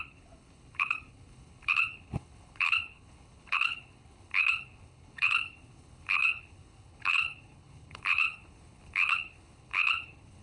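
A frog croaking, a lone male calling for a mate from his pond: about thirteen short croaks, evenly spaced at roughly one a second.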